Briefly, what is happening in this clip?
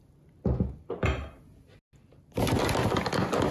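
Kitchen handling noises.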